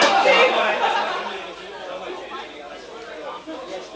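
Several people talking at once, no single voice clear: louder for the first second or so, then dying down to quieter background chatter.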